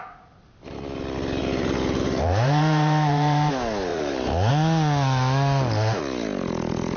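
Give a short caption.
Stihl two-stroke chainsaw cutting a mango tree limb.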